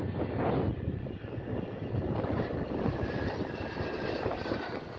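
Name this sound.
jet engine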